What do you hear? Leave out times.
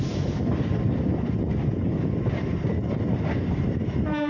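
MEMU electric multiple unit running along the line, a steady rumble of wheels on rail with some clickety-clack.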